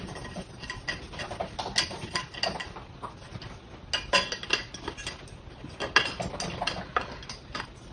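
Irregular metallic clicks and clinks of a wrench, a long screw and the table's metal frame pipes being handled while the screw is fitted into the frame.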